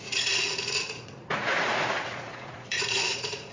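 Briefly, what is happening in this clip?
LECA clay pebbles scooped by hand from a plastic bowl and dropped into a glass vase, clattering and clinking against the glass.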